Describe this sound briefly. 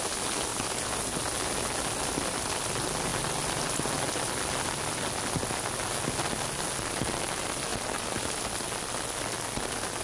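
Heavy downpour falling steadily on wet pavement, a dense, even hiss with no let-up.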